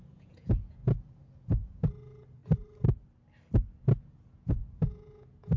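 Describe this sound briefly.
Mobile phone on speakerphone ringing out while a call waits to be answered.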